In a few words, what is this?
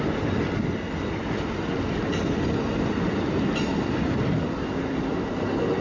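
passenger train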